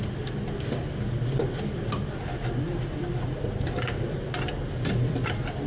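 Scattered, irregular clicks and taps of hand tools working on the engine, over a steady low hum.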